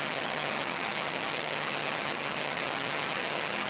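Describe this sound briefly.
Whitewater river rushing over rocks: a steady, even noise of rapids.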